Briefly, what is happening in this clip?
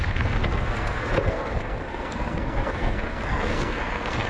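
Wind buffeting the microphone over the steady rumble of an e-mountain bike's tyres rolling on a dirt trail, with small knocks and rattles from the bike as it rides over the ground.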